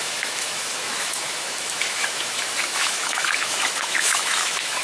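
Hot frying pan on campfire embers hissing and sizzling as water steams off it, with scattered sharp crackles and pops that come thickest about two and a half to four and a half seconds in.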